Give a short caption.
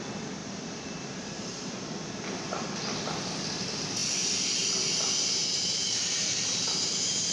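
Steady running noise of a two-torch gantry beam welding machine.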